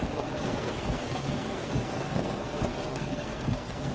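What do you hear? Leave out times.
Heavy rain falling steadily, an even dense hiss with no let-up.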